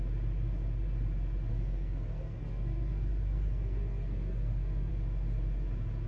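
Steady low mechanical rumble of the Snobear's engine running, heard inside the cabin.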